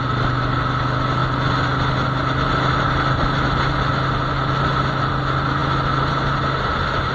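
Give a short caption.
Motorcycle engine running while riding at road speed, its note shifting a few times with changes of throttle, over a steady rush of wind and road noise.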